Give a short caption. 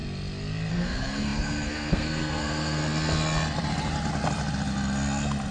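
Small youth ATV engine running and revving up and down again and again as the quad is ridden around.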